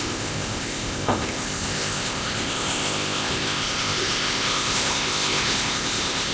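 Steady hissing noise, with a single light knock about a second in.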